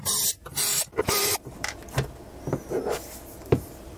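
Cordless electric screwdriver with a Torx bit whirring in three short bursts as it backs out the cover screws of a 3.5-inch hard drive. A few sharp clicks and knocks follow as the drive is handled and lifted.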